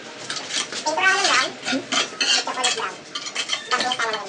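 A steel trowel scraping and clicking as it spreads wet cement paste across the back of a large tile in a run of short strokes.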